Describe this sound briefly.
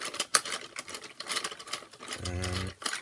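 Lego one-cylinder vacuum engine and Lego Lenco-style transmission clattering with fast, irregular plastic clicks as the gear levers are shifted. The loud rev that a downshift should give does not come: the transmission is not working properly.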